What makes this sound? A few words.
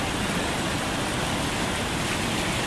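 waterfall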